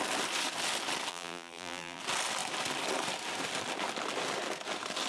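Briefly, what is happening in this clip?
Tortilla chips crushed by hand inside a plastic bag, crackling and crinkling, over the steady sizzle of ground beef browning in a lidded frying pan.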